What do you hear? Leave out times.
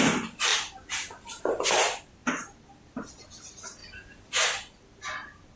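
Chalk writing on a chalkboard: faint, irregular scratching and tapping strokes as words are written out.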